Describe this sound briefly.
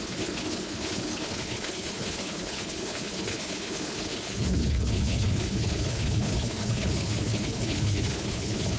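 Heavy thunderstorm downpour hissing steadily on the lawn and pavement.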